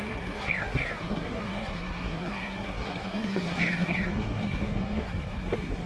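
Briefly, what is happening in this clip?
Busy city street ambience: a steady low traffic rumble and hum, with wind buffeting the microphone. Short high chirps come and go through the first two-thirds.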